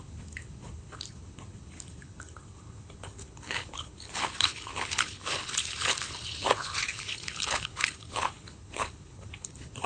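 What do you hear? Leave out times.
A person eating with close-up mouth sounds.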